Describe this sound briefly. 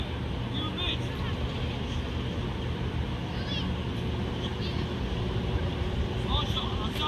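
Sports-field ambience: a steady low rumble, with distant children's voices and short calls from the players scattered throughout.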